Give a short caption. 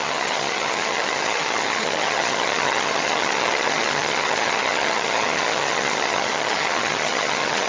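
A steady, even hiss that holds at one level throughout, with no clear change of its own when the welding arc is lit.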